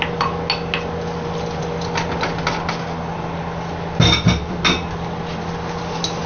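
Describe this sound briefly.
Frozen peas and carrots clattering into a metal cooking pot from a bowl, with a wooden spoon scraping and tapping against the bowl and pot: a run of light clicks and knocks.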